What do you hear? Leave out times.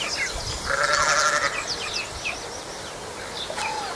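Rural ambience of small birds chirping.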